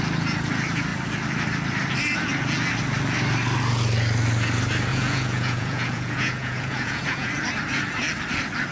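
A large flock of laying ducks quacking, over a low steady motor hum that swells about halfway through.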